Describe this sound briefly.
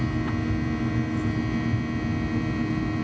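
Cabin noise of a Boeing 737-800 climbing out just after takeoff: its CFM56-7B turbofan engines running at high power, a loud, steady rushing noise with several steady humming tones over it.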